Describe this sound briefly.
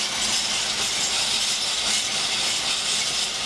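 Freight train of tank wagons rolling past close by: a loud, steady rumble and rattle of steel wheels on the rails.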